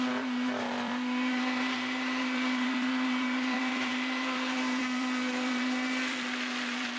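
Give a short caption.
A handheld electric power tool's motor running continuously with a steady hum, its pitch shifting slightly now and then as the tool is worked against a part.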